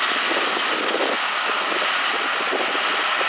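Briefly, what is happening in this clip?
John Deere tractor running steadily at working speed, pulling a Claas rotary rake through cut grass. The sound grows gradually louder.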